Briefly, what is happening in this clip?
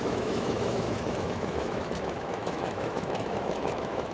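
Vintage standard-gauge tinplate toy train, an electric-outline locomotive with passenger cars, running on three-rail metal track: a steady rolling rumble and motor whir. It grows a little louder as the train passes close by.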